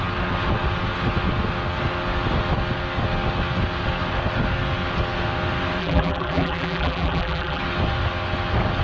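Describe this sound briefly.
Outboard motor running steadily as a small open boat travels across choppy water, with wind buffeting the microphone.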